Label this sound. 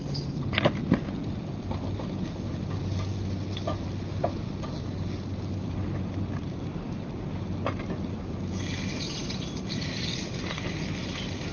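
sizzling meat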